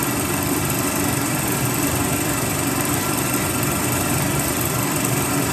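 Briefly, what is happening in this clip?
Steady droning hum of a small motor with hiss.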